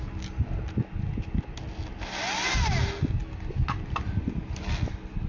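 Corded electric drill with a sandpaper-wrapped rod in its chuck, run briefly about halfway through: the motor whines up and winds back down within about a second. Clicks and knocks from handling the drill come before and after.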